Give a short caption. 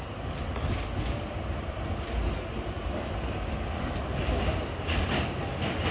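Subway train pulling out of a station and gathering speed into a tunnel.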